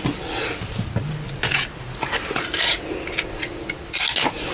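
Patterned paper and cardstock being handled and peeled apart: faint rustles and light taps, with a short louder crinkle about four seconds in.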